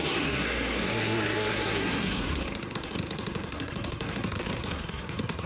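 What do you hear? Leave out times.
STIHL FS 130 brushcutter's 4-MIX engine being blipped on the throttle.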